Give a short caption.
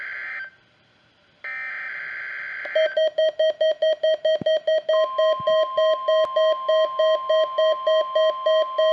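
Midland WR-100 NOAA weather radio receiving a required weekly test: two short screeching bursts of SAME header data.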